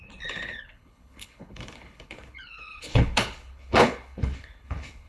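Footsteps on a wooden staircase: a run of heavy thuds starting about three seconds in, the first two loudest. Before them come a few short high-pitched squeaks.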